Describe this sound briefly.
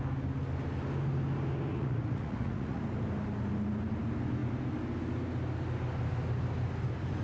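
A loud, steady low rumble that holds through the whole stretch, of the kind heard from road vehicles.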